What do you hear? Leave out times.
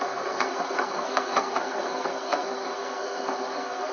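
Metal lathe running with a steady hum as it spins a copper pipe.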